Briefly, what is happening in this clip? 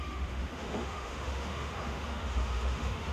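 Bulldozer's diesel engine running under load.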